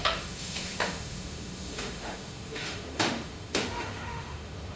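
Metal wok and cooking utensil knocking and scraping while cooked food is tipped out of the wok onto a plate. There is a string of sharp clanks, the loudest two about three seconds in, over a steady low background noise.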